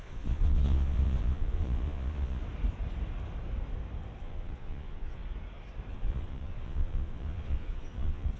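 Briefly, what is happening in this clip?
Four-engine military jet landing.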